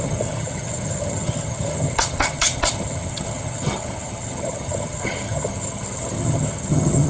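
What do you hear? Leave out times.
Steady high-pitched insect chirring, like crickets, with sharp loud clicks in two quick clusters.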